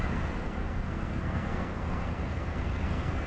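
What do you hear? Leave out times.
Steady rumble of road and traffic noise heard from a moving two-wheeler in city traffic.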